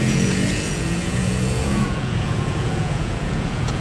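Street traffic: a vehicle engine close by rises in pitch as it speeds up over the first second or two, over a steady traffic rumble.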